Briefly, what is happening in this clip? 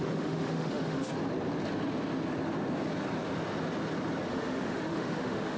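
An engine running steadily close by.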